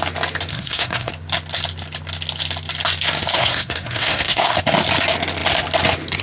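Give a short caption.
Foil wrapper of a 2019-20 Upper Deck Series 2 hockey card pack crinkling and tearing as it is ripped open by hand.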